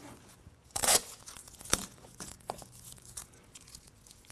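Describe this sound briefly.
Nylon straps of a mesh sun shade being pulled tight through their buckles: scattered short zipping rasps and fabric rustling.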